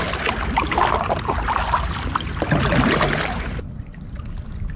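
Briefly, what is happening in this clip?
Kayak paddle strokes.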